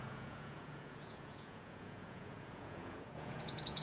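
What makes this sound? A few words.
scarlet minivet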